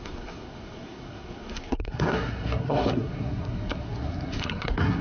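Kitchen handling sounds: quiet for about two seconds, then a sharp click and a few soft knocks and rustles as the glass olive-oil bottle is set down on the tiled counter and the metal measuring spoon is worked over a glass bowl of raw chicken.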